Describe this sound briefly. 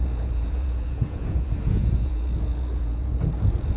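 Boat engine running steadily at trolling speed, with a thin steady high-pitched whine over it.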